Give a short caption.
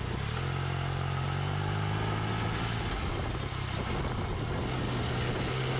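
Motorcycle engine running while riding, heard close up from a bike-mounted camera. The engine note holds steady.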